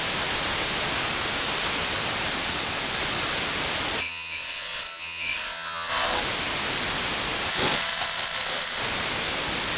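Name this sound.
sine tone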